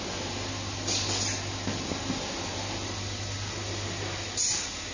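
Industrial sewing-room machinery noise: a steady low hum with a faint high whine, broken by short sharp hisses, a quick double one about a second in and a louder single one about four and a half seconds in.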